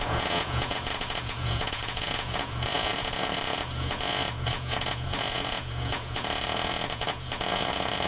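Wire-feed welder arc crackling steadily, with a few brief breaks, while a nut is welded onto a broken-off bolt in a steel floor pan. The welder hums low underneath.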